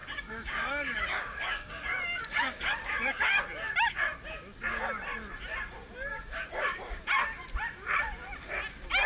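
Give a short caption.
Several Siberian huskies calling over one another in high, wavering cries, with sharper, louder calls now and then. It is the excited clamour of sled dogs being harnessed for a run.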